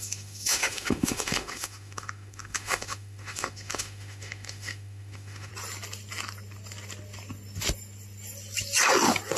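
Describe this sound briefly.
Clear adhesive tape being pulled off its roll and torn, in short strips, with plastic crinkling as it is handled.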